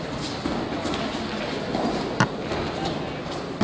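Background voices murmuring in a large hall, with two sharp slaps, a loud one a little past halfway and another just before the end.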